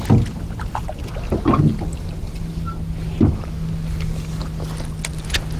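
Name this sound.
fishing reel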